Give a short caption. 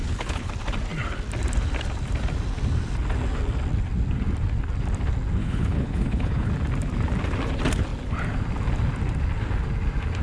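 Mountain bike descending a trail at speed: wind rushing over the chest-mounted camera's microphone.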